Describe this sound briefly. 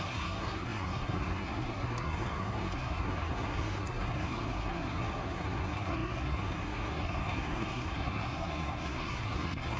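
Honda Winner 150 motorcycle's modified single-cylinder engine running steadily at cruising speed. Heavy wind rush over the on-bike microphone covers it.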